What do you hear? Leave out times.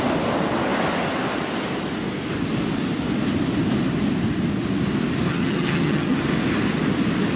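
Ocean surf breaking on a sandy beach: a continuous rush of waves, swelling into louder washes of hiss several times as each wave breaks and runs up.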